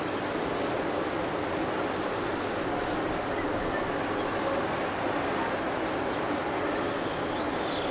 Soundscapes > Nature
Seashore atmos 1
Seashore atmosphere, day, exterior recorded in the Therma bay, Ikaria, Greece. Some birds can be heard.
shore, beach, sea, field-recording, faraway, bay, atmos, birds, waves, seashore, ocean